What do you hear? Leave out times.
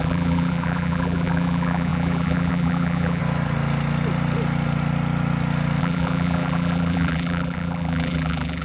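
Ruris 751KS two-wheel tractor's petrol engine running steadily under load while its front sickle-bar mower cuts tall grass.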